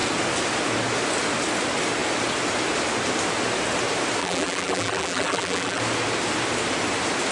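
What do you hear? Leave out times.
Steady hiss of rain falling.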